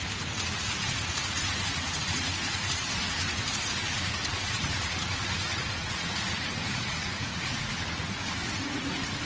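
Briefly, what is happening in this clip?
Model freight trains running on a layout's track: a steady rushing hiss of wheels and motors with faint fine clicking. It starts abruptly.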